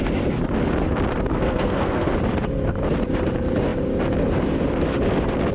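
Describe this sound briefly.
Wind buffeting the microphone while riding, over the steady running of a Benelli 600i's inline-four engine.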